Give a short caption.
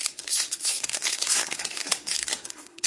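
Foil Pokémon Vivid Voltage booster-pack wrappers crinkling and tearing as packs are ripped open one after another and the cards slid out, in irregular bursts.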